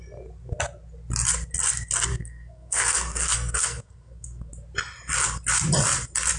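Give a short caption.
Table knife scraping margarine onto the inside of a split crusty bread roll, in short scraping strokes that come in quick runs of two to four with brief pauses between.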